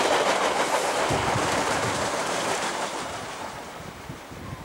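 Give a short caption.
Diesel suburban railcar passing close by.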